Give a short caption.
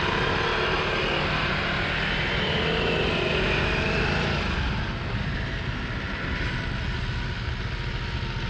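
Motor traffic passing on the road, heard over a steady low rumble from the ride.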